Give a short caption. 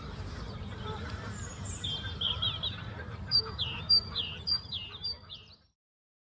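Spring birdsong from many songbirds at once.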